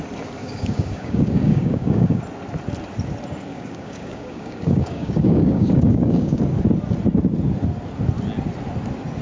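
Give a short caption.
Wind buffeting the microphone in irregular gusts of low rumble, over street ambience with passers-by talking.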